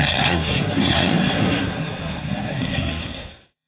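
Car engine revved twice in quick succession, about a second apart, then running on more evenly and fading out just before the end.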